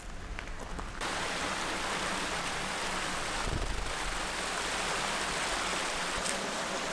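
Spring-fed creek water rushing and splashing over rocks, a steady dense rush that comes in abruptly about one and a half seconds in. A brief low rumble sits under it a little past the middle.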